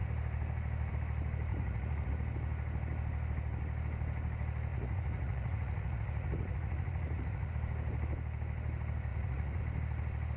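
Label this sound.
boat engine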